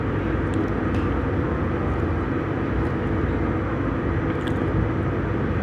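Steady background hum of a metro station concourse, with a few faint ticks.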